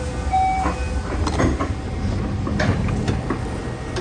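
Sleeper train running with a steady low rumble under the floor. Over it come clicks and knocks from a compartment's sliding-door lock lever being worked, the loudest cluster near the end as the door is pulled open.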